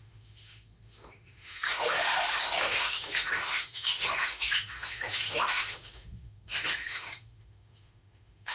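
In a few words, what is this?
water splashing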